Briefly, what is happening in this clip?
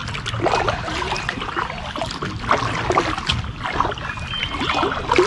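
Kayak paddle working the water: the blade dips and splashes, and water trickles and drips off it, in a run of small, irregular splashes.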